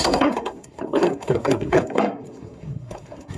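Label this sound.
fish flapping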